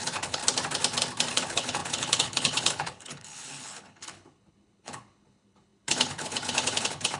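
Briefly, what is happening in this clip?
1975 Royal Custom III manual typewriter. First come soft scattered clicks as the paper is fed in and the platen turned.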